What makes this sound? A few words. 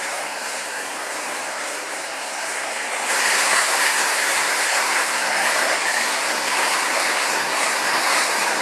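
stream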